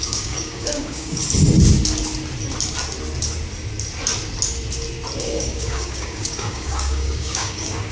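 Two dogs play-wrestling on a hard smooth floor: many quick clicks of claws on the floor, a brief dog whine, and one loud low thump about one and a half seconds in.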